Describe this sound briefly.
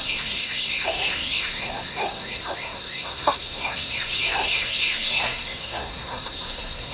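Swamp ambience.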